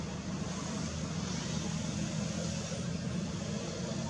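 Steady road-traffic noise: a low engine hum under an even rushing hiss.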